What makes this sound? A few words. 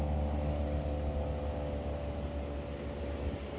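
engine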